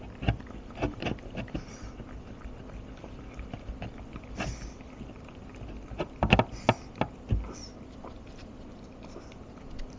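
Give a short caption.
Pomeranian eating from a plastic bowl.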